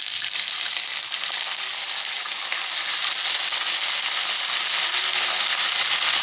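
Fresh, washed curry leaves dropped into hot oil with frying peanuts: the oil bursts into a sizzle the moment they go in and keeps on sizzling steadily, a little louder from about two and a half seconds in.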